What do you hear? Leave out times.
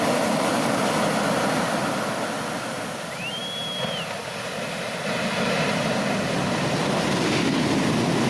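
Large shorebreak waves breaking and washing up the beach: a continuous rush of surf that swells and eases as waves come in.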